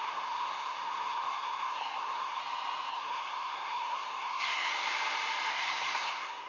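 Handheld hair dryer blowing steadily on damp hair, with a whine over the rush of air. About four seconds in it gets louder and brighter, then dies away near the end as it is switched off.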